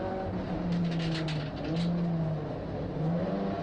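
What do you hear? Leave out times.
Race car engine heard from inside the cabin, running hard and climbing and dropping in pitch as it shifts through the gears and slows for corners, with a few brief sharp clicks.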